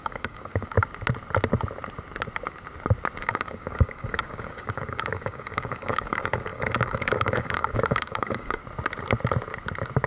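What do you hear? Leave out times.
Rain in wet woodland: a steady hiss of falling rain with many irregular sharp taps and knocks, drops and wet leaves striking the camera as it is moved through the undergrowth.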